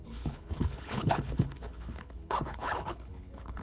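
Zipper on a zip-up paintbrush case being pulled along its track, a rapid run of ticks from the teeth. It goes in one long pull, then a shorter one about two and a half seconds in.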